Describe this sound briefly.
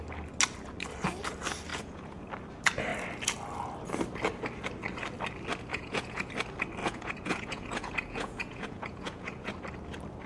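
A person chewing and crunching a mouthful of food close to the microphone, wet mouth sounds with sharp clicks.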